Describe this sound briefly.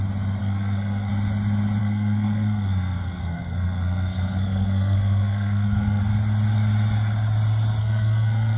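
Diesel engine of a semi-tractor fire tanker truck running as it approaches.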